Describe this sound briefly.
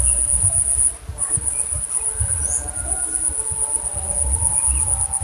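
Insects droning in one steady high-pitched tone that drops out briefly a couple of times, over an uneven low rumble.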